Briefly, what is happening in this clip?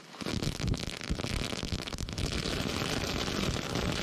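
Fireworks going off on the ground in a sustained barrage.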